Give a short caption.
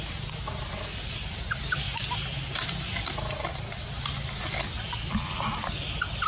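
Macaques in a tree: scattered soft short squeaks and clicks, over a steady low hum.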